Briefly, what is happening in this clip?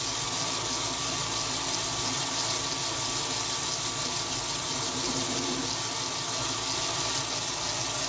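Chinese mini lathe, driven by a three-phase motor on a VFD through belt and cast-iron pulleys, running steadily with a high, steady whine over the motor's hum.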